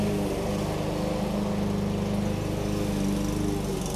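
Gasoline walk-behind lawn mower engine running steadily while mowing grass.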